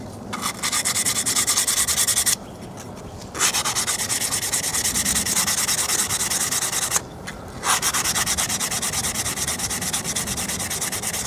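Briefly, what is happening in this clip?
Hand sanding of the cut edge of a brown glass jar with abrasive cloth: a dry, hissing rasp of rapid short strokes.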